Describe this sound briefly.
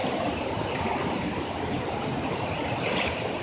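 River water rushing and splashing over rocks through a narrow boulder channel, a steady wash of flowing water.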